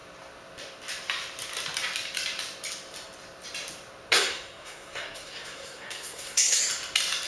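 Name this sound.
dog claws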